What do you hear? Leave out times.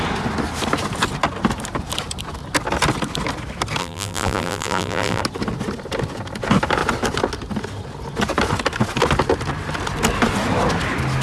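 Scattered small clicks and snaps of hand cutters snipping plastic zip ties and of hard plastic grille parts being handled.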